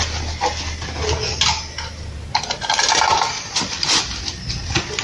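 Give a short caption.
Handling noise as a metal mint tin and other small items are pushed under the elastic straps of a nylon first-aid pouch: scattered clicks, taps and rustling.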